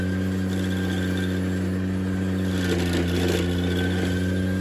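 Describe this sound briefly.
Ventrac compact tractor's engine running steadily while driving a stump grinder attachment whose cutter wheel grinds a small stump down into the ground.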